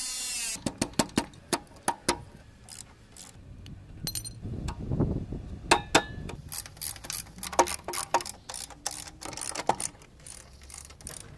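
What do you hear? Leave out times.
Hand tools working on a rusty scooter's rear chain case and shock absorber: a steady string of metal clinks, taps and knocks.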